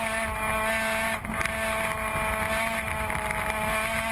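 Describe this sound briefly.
Race car engine running hard at high revs, heard from an onboard camera, with wind on the microphone.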